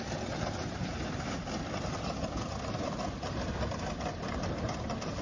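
Freight train of autorack cars rolling past: a steady, dense rumble and rattle of the cars and wheels on the track.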